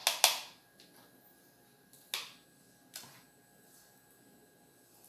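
Sharp plastic knocks and taps of a plastic ladle and plastic tubs while thick soap paste is spooned into the tubs: a quick cluster of three near the start, then single taps spread out over the rest.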